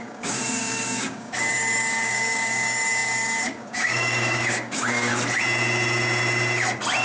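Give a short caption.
Tormach PCNC 770 CNC mill's stepper-driven axes making a string of short and long rapid moves during an automatic touch-probe cycle that finds the centre of the box. Each move is a whine that rises in pitch as the axis speeds up and falls as it slows, with brief pauses between moves.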